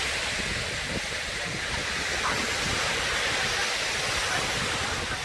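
Surf washing onto a sandy beach, a steady hiss of small breaking waves, with wind rumbling on the microphone.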